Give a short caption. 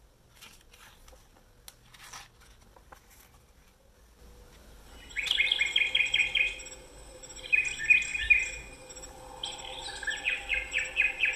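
Animal recordings played from a sound book's small built-in speaker: first three bursts of high, rapid chirping.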